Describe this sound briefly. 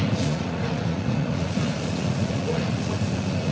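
Busy café counter ambience: a steady low rumble of the espresso machine and other equipment, with scattered clinks and knocks of cups and metal jugs.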